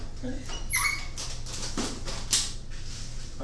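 Small objects being handled and set down, giving a few light knocks, with a short high squeak that falls in pitch about a second in, over a low steady hum.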